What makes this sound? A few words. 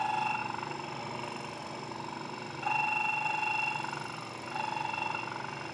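milling machine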